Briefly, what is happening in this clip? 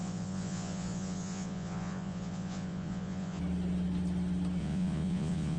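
Steady hum of milking-parlour machinery, running at a constant pitch.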